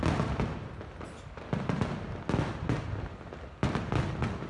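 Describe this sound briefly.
Fireworks display going off.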